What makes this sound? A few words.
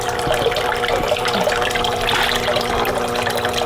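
water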